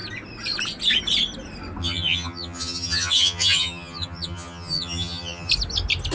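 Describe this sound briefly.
Aseel chicks peeping, many short high chirps over and over while they are held in the hand and moved into a cage.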